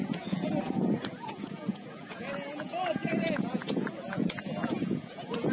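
Indistinct talking of several people at once, with no clear words, and scattered sharp clicks through it.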